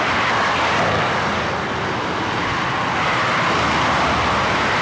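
Busy multi-lane freeway traffic: a steady, even wash of tyre and engine noise from many passing cars and trucks, at a sound level of 80 dBA, the highway's level with no noise barrier reduction.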